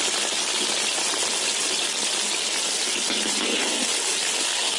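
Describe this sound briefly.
Chopped onions dropped into hot oil in an iron kadai start sizzling loudly at once, settling into a steady frying hiss as a slotted metal ladle stirs them through the tempering of mustard seeds and dal.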